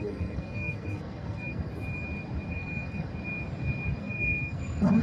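Outdoor street ambience: a steady low rumble of distant traffic with a thin, continuous high-pitched tone that swells and fades. A brief louder sound comes about five seconds in.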